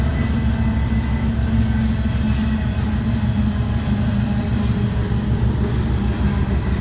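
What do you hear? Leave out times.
Moving freight train heard from aboard one of its cars: a steady, loud rumble of wheels and car body on the rails.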